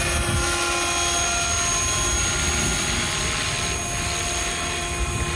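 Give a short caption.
Radio-controlled model helicopter, an old Super Voyager E wearing an AS350 Écureuil scale body, flying: a whine from its rotor and drive whose pitch shifts as it manoeuvres.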